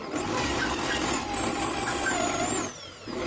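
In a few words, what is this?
electric drill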